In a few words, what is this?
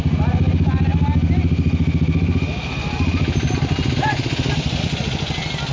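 vehicle engine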